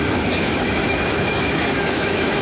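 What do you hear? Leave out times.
Freight train cars, covered hoppers and gondolas, rolling steadily past: a continuous rumble and clatter of steel wheels on rail, with steady ringing tones held over it.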